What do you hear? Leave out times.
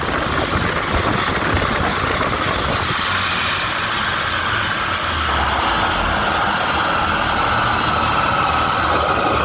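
Subaru Forester 2.5 XT's turbocharged EJ255 flat-four running on a chassis dyno, heard at the tailpipe with the rear silencer removed. A steady whine over the engine slowly drops in pitch.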